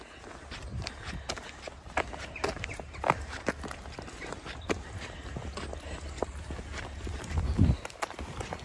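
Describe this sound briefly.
Hooves of a small group of Zwartbles sheep clicking on a tarmac lane as they walk along, in many quick irregular ticks.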